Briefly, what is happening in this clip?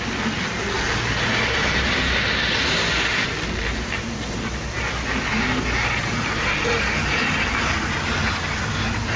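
Service workshop ambience.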